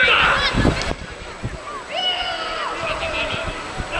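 High children's voices calling out, a sharp knock about a second in, then one long high shout that drops in pitch as it ends.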